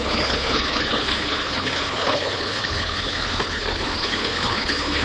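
Model diesel locomotive running along a model railway: a steady, engine-like running noise with a low hum that shifts a couple of times.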